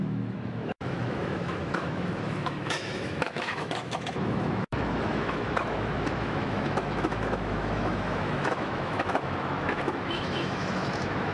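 Skateboard wheels rolling on concrete, with scattered clacks and knocks of the board, over a steady hiss of street noise. The sound cuts out abruptly twice.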